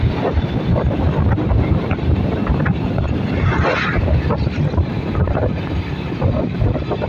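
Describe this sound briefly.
Wind buffeting the microphone over the running engine of a Honda motorcycle ridden at speed.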